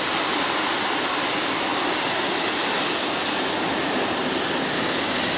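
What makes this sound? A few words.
freight train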